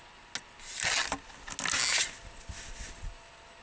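Close handling noise as the camera is moved: a click about half a second in, then two short bursts of rattling and rustling about a second apart, with low bumps trailing off.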